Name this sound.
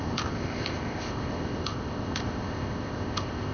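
furnace controls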